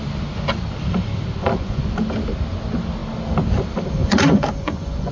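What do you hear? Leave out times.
Scattered clicks and knocks of needle-nose pliers working the plastic handle-release rod clip on a 2016 Ford F-150's tailgate latch mechanism.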